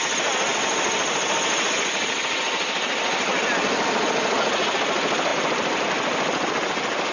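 Helicopter running on the ground close by with its rotor turning: a loud, steady noise of rotor and engine.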